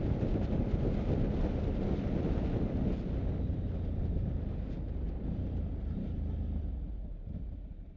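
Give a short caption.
Motorcycle engine heard from onboard, with wind rushing over the microphone.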